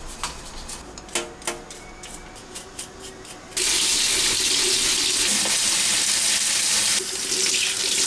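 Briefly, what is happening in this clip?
Blue crabs being handled in a stainless steel kitchen sink, their shells clicking and knocking a few times.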